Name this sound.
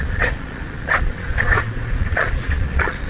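footsteps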